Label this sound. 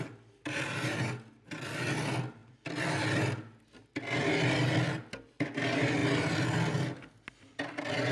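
frost scraping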